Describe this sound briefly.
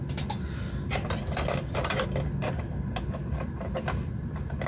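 Small metal clicks and rattles from a Brother knitting machine's needle bed as stitches are moved and needles shifted by hand for a decrease.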